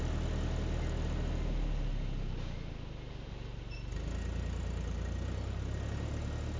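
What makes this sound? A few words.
tractor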